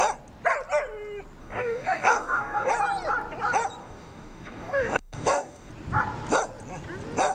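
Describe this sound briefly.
Dogs barking in rapid, repeated short barks, with recurring stretches of higher, wavering yelps and whines mixed in.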